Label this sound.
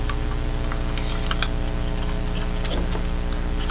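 drone arm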